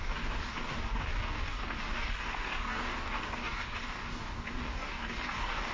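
Bicycle riding over a gravel trail: a steady rush of tyre noise with many small crunches and ticks from the gravel, over a constant low rumble of wind on the microphone.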